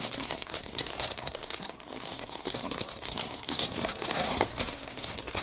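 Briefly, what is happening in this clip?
Clear plastic bags crinkling as plastic model-kit sprues are handled and pulled about in them, a continuous crackle dotted with many small sharp clicks.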